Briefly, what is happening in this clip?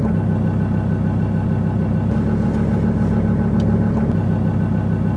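Mazda BT-50 ute idling, heard from inside the cab: a steady low engine hum with the cabin in its stock state before sound deadening.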